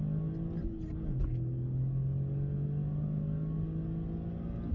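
Toyota GR Corolla's turbocharged 1.6-litre three-cylinder (G16E-GTS) accelerating hard from inside the cabin: a second-gear pull, a quick upshift to third about half a second in, then a long rising climb in third. The engine note falls near the end as the next shift comes.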